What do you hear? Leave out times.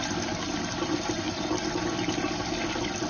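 Kitchen faucet running steadily, its stream splashing into a shallow ceramic bowl and onto a bathing green-cheeked conure, with spill-over into the steel sink.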